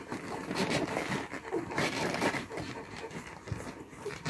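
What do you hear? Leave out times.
Week-old Bernese Mountain Dog puppies suckling at their mother: irregular soft smacking and rustling against fur.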